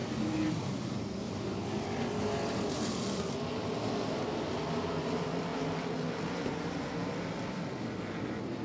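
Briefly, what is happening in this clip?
A pack of 360 wingless sprint cars racing on a dirt oval, several V8 engines at once, their notes rising and falling through the turns. There are several louder surges as cars pass close.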